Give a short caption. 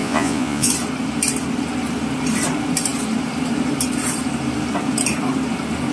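Metal spatula scraping and clinking against a steel kadai as a spice paste of onion, turmeric and red chilli is stirred and fried.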